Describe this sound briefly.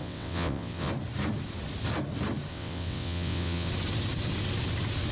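Steady cockpit drone of a Ka-52 attack helicopter's turboshaft engines and coaxial rotors in low-level flight, with a hiss of airflow. Sharp bangs cut through it.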